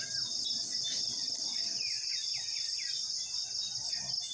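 Insects trilling in a steady, evenly pulsing chorus, with a few short falling bird chirps in the middle.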